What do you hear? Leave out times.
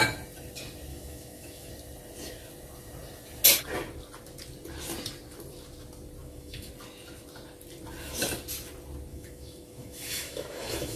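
Chopsticks and spoons tapping and clinking against bowls as two people eat fish noodle soup.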